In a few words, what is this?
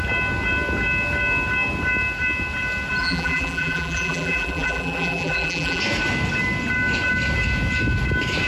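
train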